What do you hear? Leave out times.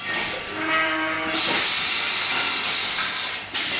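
Air-driven automatic cup filling and sealing machine cycling.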